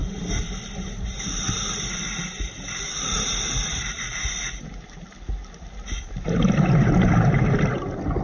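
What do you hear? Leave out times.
Scuba diver breathing underwater through a regulator in a slow cycle: long hissing inhalations alternating with gurgling bursts of exhaled bubbles.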